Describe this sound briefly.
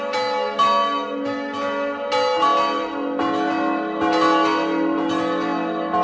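Several swinging church bells in a wooden belfry, heard up close from inside the tower, ringing together in a continuous peal of overlapping strikes with long ringing tones.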